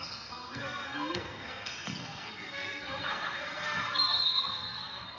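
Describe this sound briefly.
Basketball game in a gym: the ball bouncing on the hardwood, short high sneaker squeaks, and players and spectators calling out.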